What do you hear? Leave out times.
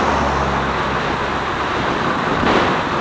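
Steady rush of wind over the microphone of a bicycle coasting fast downhill, with road noise.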